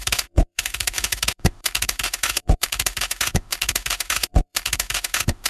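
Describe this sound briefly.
Rapid, dense clicking, like fast typing.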